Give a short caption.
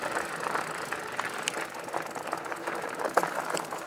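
Hiboy P6 e-mountain bike's 4-inch fat tyres rolling over loose rocky gravel.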